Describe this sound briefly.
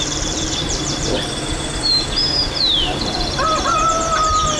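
Early-morning dawn chorus of several wild birds.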